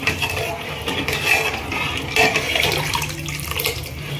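A steel spoon stirring a thin mixture of rice flour, coconut and sugar water in an aluminium pot, the liquid sloshing, with a few light clinks of the spoon against the pot.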